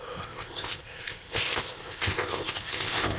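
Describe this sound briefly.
Close rustling and scraping handling noise: a hand-held phone microphone rubbing on clothing and pack straps while branches and twigs brush past during a climb through brush. The crackling goes on irregularly.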